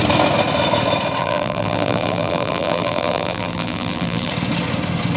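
Petrol-engined vibratory plate compactor running steadily with a fast, even pulsing as its plate vibrates over loose sand, compacting the ground flat.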